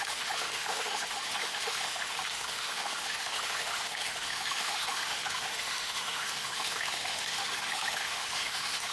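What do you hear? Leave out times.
Shallow stream running steadily over stones, an even, bright rush of flowing water.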